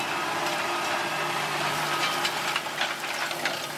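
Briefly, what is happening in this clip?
A John Deere 8R tractor's diesel engine running steadily as it pulls a Kinze planter through a field.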